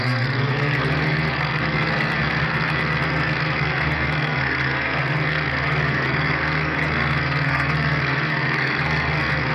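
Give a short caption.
Dromida Ominus quadcopter's electric motors and propellers, heard close up from its own onboard camera.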